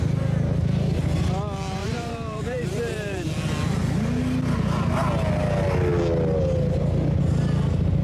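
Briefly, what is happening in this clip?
Small two-stroke motocross bike engines running and revving on the track, their pitch rising and falling as the bikes accelerate and back off, over a steady low drone.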